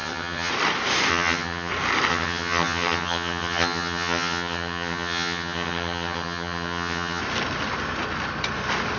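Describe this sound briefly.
Canvas swag tent being unrolled and pitched by hand: heavy fabric rustling and flapping.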